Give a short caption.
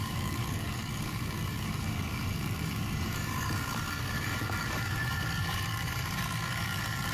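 Pinball machine humming really bad.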